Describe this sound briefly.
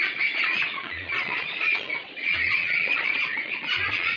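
A flock of month-old hybrid ducklings calling together: a dense, unbroken chorus of high-pitched peeps, many overlapping, with no pause between them.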